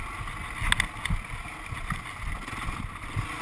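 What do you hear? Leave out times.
Dirt bike engine running at low speed over rough, rocky ground.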